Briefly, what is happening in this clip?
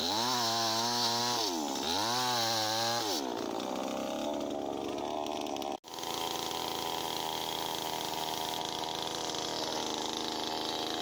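Petrol two-stroke chainsaw cutting through tree trunks, its engine revving up and falling back again and again as the chain bites into the wood.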